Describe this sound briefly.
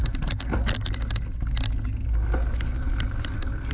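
Mountain bike ridden fast along a dirt forest singletrack, heard from a camera mounted on the bike. Tyre and wind rumble on the microphone carries on throughout, with frequent sharp clicks and rattles from the bike jolting over the rough trail.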